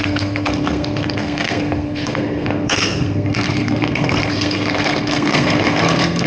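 Plastic tofu packet crinkling and crackling as it is cut open and handled on a wooden cutting board, with one sharp clack about three seconds in. Near the end, fried tofu cubes tumble out of the packet onto the board.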